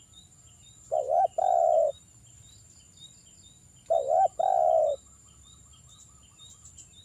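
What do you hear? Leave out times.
Spotted dove cooing.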